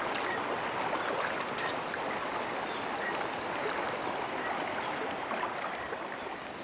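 Steady rush of flowing river water, with a few faint short chirps over it.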